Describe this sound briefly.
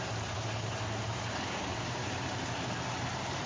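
Monster truck engines running, mostly at idle, with a steady low engine note under a wide wash of noise. The sound changes abruptly a few times where the recording is cut.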